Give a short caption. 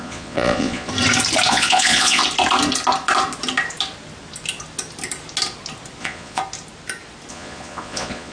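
Chicken broth being poured from a slow-cooker crock into an empty stainless steel stock pot.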